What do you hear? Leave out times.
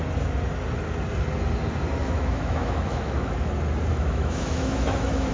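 Caterpillar 320 hydraulic excavator's diesel engine running under load, with a deep steady rumble and an engine tone that rises and falls as the hydraulics work the arm and swing. A few sharp knocks come as soil and rock are dumped into the dump truck's steel bed.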